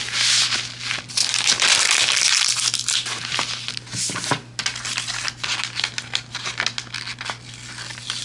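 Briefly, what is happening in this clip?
Plastic bubble mailer crinkling and rustling as it is handled and packed, in irregular spells.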